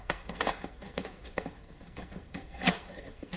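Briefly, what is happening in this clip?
Irregular plastic clicks and clacks of a cassette being handled and slotted into the compartment of a vintage National cassette player, with a few sharp clicks standing out, the last ones as the cassette is pressed home.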